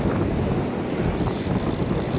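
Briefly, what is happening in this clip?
Steady wind buffeting the microphone over breaking surf.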